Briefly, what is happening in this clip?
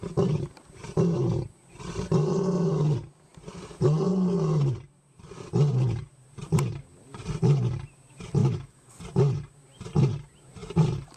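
Lion roaring bout. It opens with a few long, low roars.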